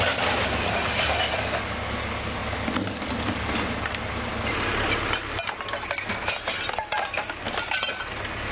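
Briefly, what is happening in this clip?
Heavy lorry engine running steadily.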